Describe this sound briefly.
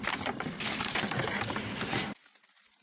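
Paper instruction sheet rustling and crinkling in the hands, with a few sharp crackles.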